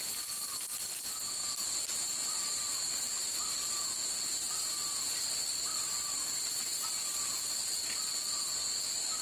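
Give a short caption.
Forest insects trilling steadily at two high pitches.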